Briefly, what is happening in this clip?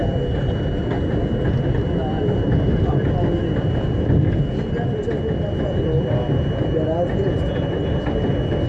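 R42 subway train running along elevated track: a steady rumble of wheels on the rails, with a constant high whine above it.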